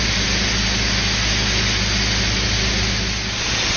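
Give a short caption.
Loud, steady industrial hiss.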